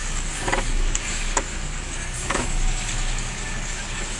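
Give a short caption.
UD Croner garbage truck's diesel engine.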